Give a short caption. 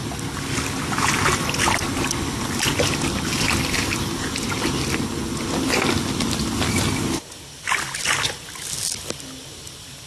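Steady outdoor background noise with scattered clicks and splashes.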